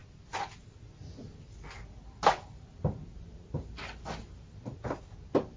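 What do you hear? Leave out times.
Books and papers being pulled from a shelf and handled: scattered knocks and rustles.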